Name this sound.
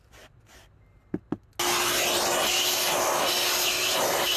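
brush; vacuum cleaner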